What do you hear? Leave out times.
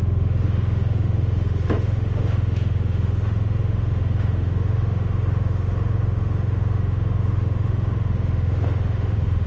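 Vehicle engine running steadily at low speed, a constant low hum.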